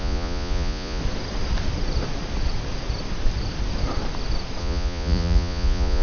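Wind buffeting the microphone in uneven low rumbles, over a steady high insect trill, most likely crickets.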